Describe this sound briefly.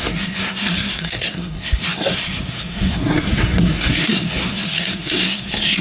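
Fillet knife slicing and scraping through a sucker fish fillet against a plastic cutting board, cutting out the strip of Y bones: a run of short, irregular rasps and small taps.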